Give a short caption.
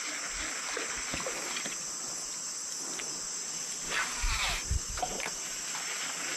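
Forest insects droning steadily at a high pitch, with a few brief low thumps.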